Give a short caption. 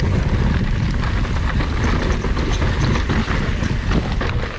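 Wind rumbling on the microphone and the rough, steady noise of a mountain bike's tyres and frame running fast over a dirt trail, with a few brief lulls.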